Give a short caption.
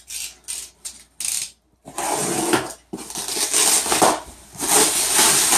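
Black plastic bag wrapping being cut and torn off a cardboard box: crinkling and rustling in irregular bursts.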